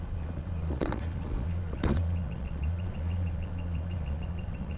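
Spinning fishing reel being worked: two sharp clicks about a second apart, then an even, fast ticking as the handle is cranked through the rest of the retrieve.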